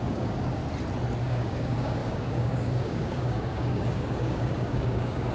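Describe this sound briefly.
Steady background din of a large indoor mall: a constant low hum under an even wash of noise, with no distinct events standing out.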